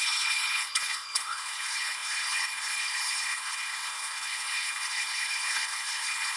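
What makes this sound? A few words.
lathe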